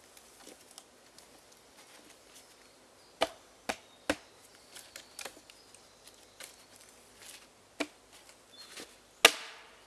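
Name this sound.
wood splitting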